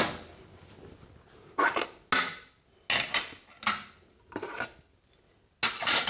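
Flat metal electrodes of an electrode steam humidifier's steam cylinder being pulled out of the plastic cylinder half and laid down on a table: a dozen or so short clinks and knocks, spaced irregularly, with a quick cluster near the end.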